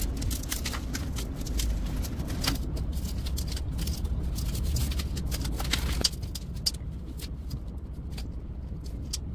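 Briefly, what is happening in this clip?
Scattered scrapes, taps and rustles of large paper sheets being handled, taped, drawn on with a marker against a steel ruler and cut with a craft knife, over a steady low hum.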